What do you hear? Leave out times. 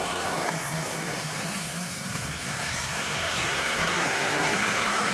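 Several Honda CG-class single-cylinder four-stroke racing motorcycles at high revs, their engine notes overlapping.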